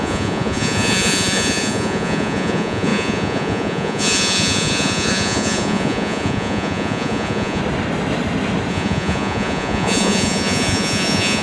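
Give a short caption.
A mixed freight train of boxcars, covered hoppers and tank cars rolling past: a steady rumble of steel wheels on the rails.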